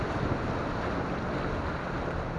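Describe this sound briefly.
A 4x4's engine running steadily at low revs as it wades out of flood water onto wet sand.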